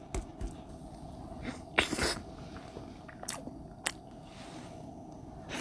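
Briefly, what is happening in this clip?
Eating sounds over a pan of cheese ramen with rice.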